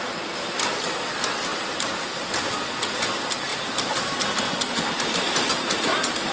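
Homemade drink-can Stirling engine running, its wire crank and linkage clicking in rhythm over a steady hiss. The clicks speed up from about two a second to about five a second as the engine gathers speed.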